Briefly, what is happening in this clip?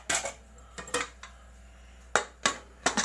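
Aluminium pressure cooker lid being fitted onto the cooker body and pressed shut.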